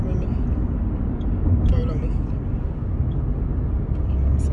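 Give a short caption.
Steady road noise inside a moving car's cabin: a low rumble of engine and tyres at driving speed.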